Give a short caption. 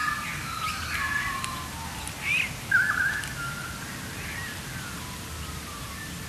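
Dawn chorus: many birds calling over one another, with short chirps and whistled notes throughout and a low steady rumble underneath.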